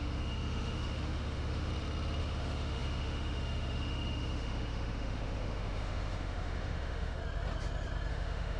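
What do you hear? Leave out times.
Harley-Davidson Sport Glide's 107 cubic inch Milwaukee-Eight V-twin running steadily at low road speed, heard from on the bike.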